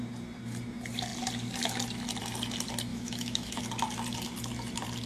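Water from a tap splashing and dripping in a sink, in irregular small splashes that grow busier about a second in, over a steady low hum.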